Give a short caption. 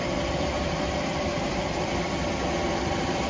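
Steady mechanical hum of a powered-up 1997 Okuma Crown 762S-SB CNC lathe running, with a faint steady tone over the hum and no strikes or changes in speed.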